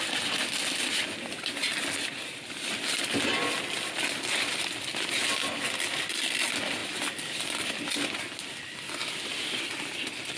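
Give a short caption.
Tent fabric rustling and crinkling, with irregular knocks and scrapes from a stainless-steel wood-stove chimney pipe being handled and fitted through the tent's chimney opening.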